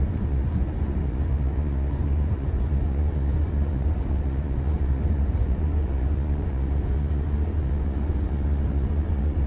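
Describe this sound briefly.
Steady low rumble of a car's engine and tyres heard from inside the cabin while driving on a snow-covered freeway.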